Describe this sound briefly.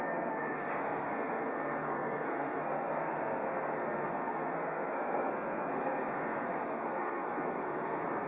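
Steady hum and rush of a standing Meitetsu Panorama Super electric train's rooftop air-conditioning and auxiliary equipment, heard at the platform beside the car.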